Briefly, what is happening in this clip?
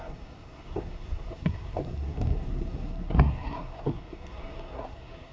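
Small waves slapping against a fishing boat's hull in irregular short splashes, with a steady low rumble of wind on the microphone.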